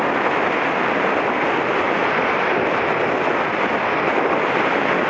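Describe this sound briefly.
Steady wind rush on an action camera's microphone and tyre and road noise while cycling.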